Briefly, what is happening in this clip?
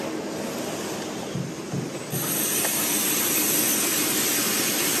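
Machine noise from a seal-turning lathe.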